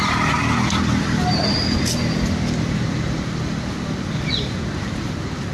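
A motor vehicle's engine running close by, a steady low hum that fades after about three seconds, with a faint bird chirp near the end.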